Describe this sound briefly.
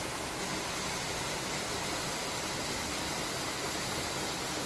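Small waterfall on a mountain stream, water pouring over boulders into a pool with a steady rush.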